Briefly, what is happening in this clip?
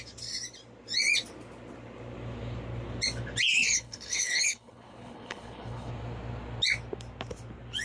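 Bird chirping: many short, high calls, often in quick runs, with a soft low rumble that comes and goes between them.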